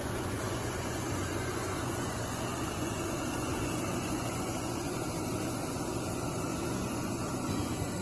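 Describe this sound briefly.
Combine harvester engine running, heard from inside the cab with a heavy low rumble.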